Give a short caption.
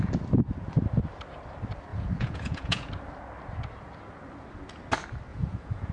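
Airsoft shots.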